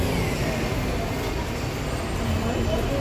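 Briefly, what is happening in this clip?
Background of a busy shopping centre: faint, indistinct voices over a steady low rumble.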